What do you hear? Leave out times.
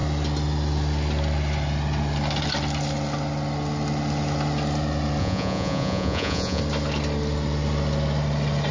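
Yanmar mini excavator's diesel engine running steadily under working load as it digs through roots and soil.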